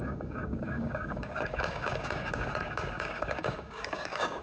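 A spoon stirring thick yogurt and protein powder in a ceramic bowl, scraping and then clicking quickly against the bowl, about five clicks a second from about one and a half seconds in.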